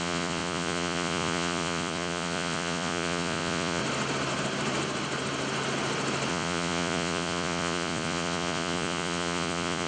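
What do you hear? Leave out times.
Helicopter engine and rotor running steadily in flight, heard from inside the cabin as an even, unbroken drone with a low hum.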